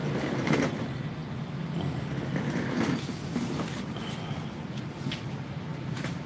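Steady low rumble of passing road vehicles, with a few faint clicks about 0.5, 2.5, 4.5 and 5.5 seconds in.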